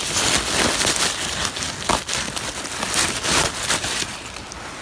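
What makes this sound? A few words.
leaf litter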